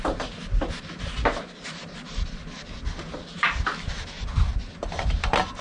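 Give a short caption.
Handling noises at a wire pet cage: scattered clicks, knocks and rubbing.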